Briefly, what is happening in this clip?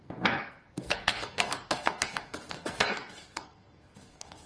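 A deck of fortune-telling cards being shuffled by hand.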